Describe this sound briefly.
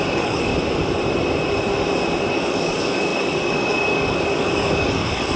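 Steady turbine whine and hum of an Airbus A320neo airliner standing at the gate, a sustained high tone over an even rushing noise.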